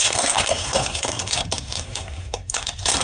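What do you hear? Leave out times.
Foil trading-card pack wrapper crinkling and tearing as it is ripped open by hand.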